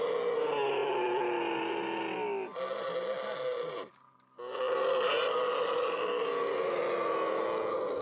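Young camels bellowing in long, drawn-out calls, with a short break about four seconds in.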